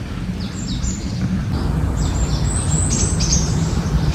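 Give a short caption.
Wild birds calling outdoors.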